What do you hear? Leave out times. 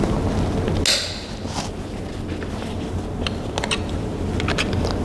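Rustling and clicking of a dog harness's straps and buckles being fastened on a husky.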